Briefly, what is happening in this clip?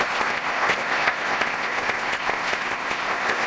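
An audience applauding steadily: many hands clapping at once.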